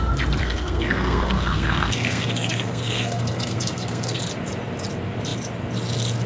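A small click as a scissor point pierces a food-colouring-filled balloon, then liquid food colouring squirting from the hole in a thin stream and spattering into a glass bowl.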